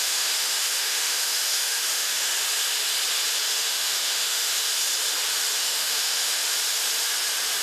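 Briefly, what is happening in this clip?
Steam tank locomotives, including the Stroudley A1 Terrier 'Fenchurch', blowing off steam with a loud, steady hiss.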